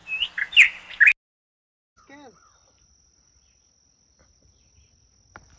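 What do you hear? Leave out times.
A songbird chirping nearby.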